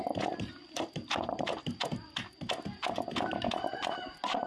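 Wooden pestle pounding green papaya salad in a mortar: a quick, regular run of dull knocks as the pestle strikes the shredded papaya and the bowl.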